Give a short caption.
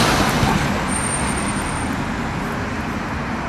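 Road traffic.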